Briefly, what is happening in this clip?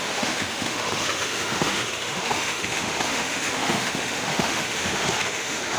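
Water gushing and splashing out of the waste valve of a homemade PVC hydraulic ram pump, with a regular pulsing as the valve cycles, plainer in the latter half.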